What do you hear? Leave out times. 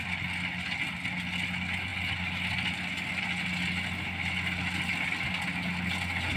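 Kubota rice combine harvester running steadily as it cuts rice.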